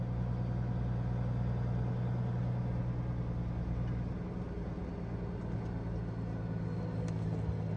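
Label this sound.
truck engine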